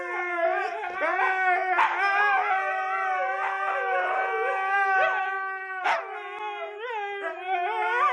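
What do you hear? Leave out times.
Siberian husky howling, or 'singing', in long wavering notes one after another, with a few short sharp yelps in between.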